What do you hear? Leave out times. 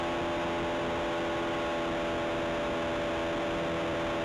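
Light aircraft's piston engine and propeller running steadily in flight, very loud inside the cockpit.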